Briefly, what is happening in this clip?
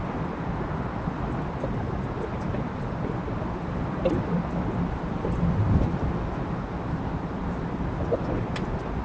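Steady low outdoor background rumble with no speech, broken by a few soft knocks and scuffs.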